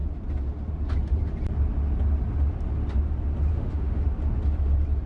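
Ford V10 gasoline motorhome driving, heard from inside the cab: a steady deep engine and road rumble, with a few light clicks or rattles.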